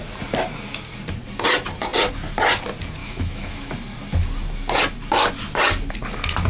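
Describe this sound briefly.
Plastic shrink-wrap on cardboard trading-card boxes being slit with a box cutter and torn, and the boxes shuffled about. The sound is a run of irregular short scrapes, rubs and taps.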